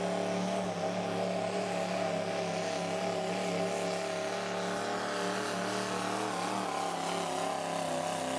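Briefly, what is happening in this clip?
Chevrolet Silverado pickup's turbo diesel engine at full throttle under heavy load, dragging a weight-transfer pulling sled, held at high revs in one loud, steady note.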